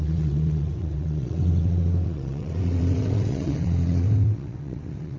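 Low hum of a motor vehicle engine running nearby, swelling in steps and dropping off sharply about four seconds in.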